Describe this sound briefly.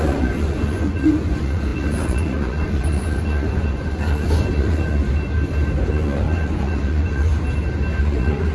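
Freight train cars, boxcars and covered hoppers, rolling steadily through a grade crossing with a continuous low rumble of wheels on rail.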